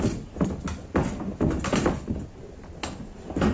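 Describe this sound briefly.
Hand-driven homemade Skinner-style gravity machine: its steel frame, lever arm and turning weights give a run of irregular metal clunks and rattles as the lever is pushed and pulled.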